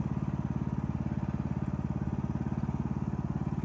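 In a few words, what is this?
engine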